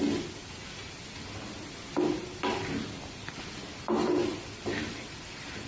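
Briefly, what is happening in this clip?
Wooden spatula stirring and scraping a thick, dry prawn and bilimbi pickle mix around an earthenware pot, in about eight short, uneven strokes. A faint, steady sizzle from the pot on the stove carries on between the strokes.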